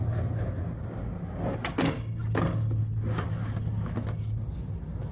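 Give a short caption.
Skateboard on pavement.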